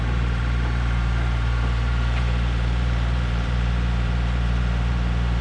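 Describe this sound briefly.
Yanmar compact diesel tractor engine running steadily.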